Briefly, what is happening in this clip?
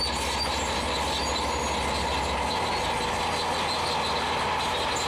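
Heavy earthmoving machinery working stone.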